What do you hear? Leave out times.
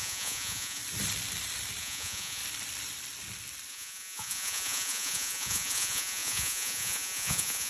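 Shredded cabbage sizzling as it stir-fries in a non-stick pan, with a wooden spatula scraping and knocking against the pan as it is tossed.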